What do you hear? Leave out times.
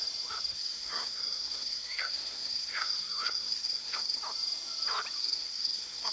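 Outdoor night chorus.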